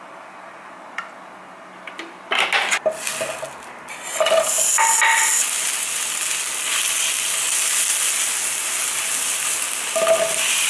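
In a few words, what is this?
frying food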